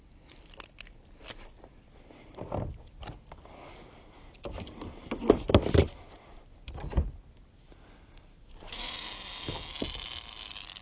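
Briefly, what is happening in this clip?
Knocks, taps and scrapes of a fish and a pair of pliers being handled against a plastic kayak hull as a caught Spanish mackerel is unhooked and put away.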